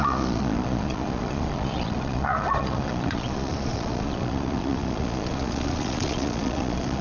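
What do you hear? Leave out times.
Outdoor ambience.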